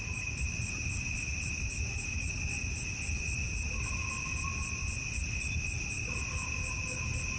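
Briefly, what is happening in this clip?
A steady chorus of night insects such as crickets, with several continuous high trills and one very fast-pulsed chirping.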